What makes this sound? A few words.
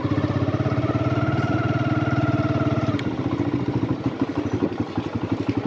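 motorcycle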